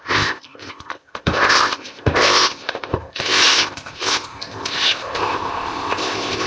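Small loose metal parts, transistors and scraps, clinking and rattling on a workbench as a hand rummages through them, in irregular bursts of clatter.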